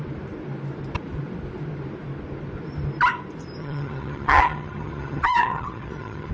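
Jack Russell terrier puppy giving three short, high-pitched barks a little over a second apart, starting about two and a half seconds in, barking for the food on the plate in front of it.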